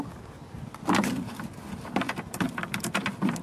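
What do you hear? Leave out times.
Thin embossed metal heat shield being pushed and shifted up against a car's underbody.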